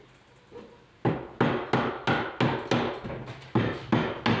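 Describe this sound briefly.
Hammer blows on the ends of black cherry table legs, driving their tapered tenons into the holes of the base.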